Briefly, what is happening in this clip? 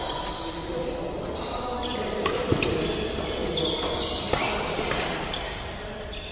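Doubles badminton rally: rackets striking the shuttlecock with sharp cracks at irregular intervals, and players' court shoes squeaking and patting on the floor, echoing in a large hall.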